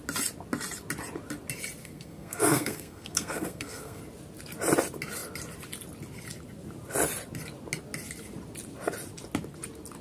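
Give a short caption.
Close-up eating sounds: a metal fork clicking and scraping against a plate again and again, with Maggi masala noodles being slurped and chewed.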